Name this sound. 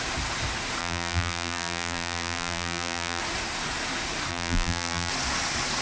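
water noise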